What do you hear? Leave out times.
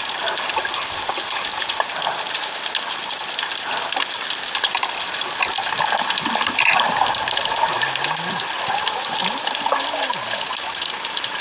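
Underwater reef ambience heard through a camera housing: a constant crackle of fine, irregular clicks, typical of snapping shrimp, over a steady high-pitched whine.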